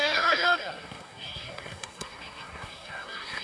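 A loud, high-pitched shout lasting just under a second near the start, with other shorter calls and shouts from voices on the pitch afterwards.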